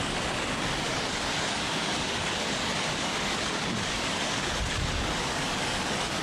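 Steady rushing of creek water, an even hiss with no break.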